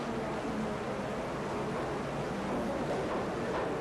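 Steady loud hiss and rumble of room noise picked up by the courtroom microphones, with faint low murmuring voices underneath.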